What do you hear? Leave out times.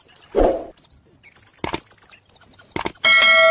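Glass bowls knocking together: a dull knock, a couple of sharp clinks.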